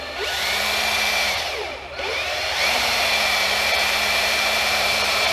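Power drill with an eighth-inch bit boring a rivet hole through thin aluminum sheet. The motor whines up, eases off for a moment about two seconds in, then spins up again and runs steadily until it stops near the end.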